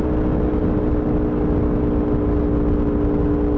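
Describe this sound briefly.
Aprilia RSV4 RF V4 engine with a de-catted SC Project CRT exhaust, running at a steady cruise while the bike rides at highway speed.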